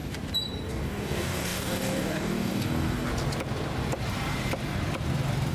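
Steady road traffic noise of vehicles passing, with one engine standing out for a second or so about one and a half seconds in.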